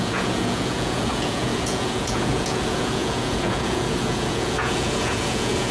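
Steady background hiss with a few faint, irregular light ticks and taps.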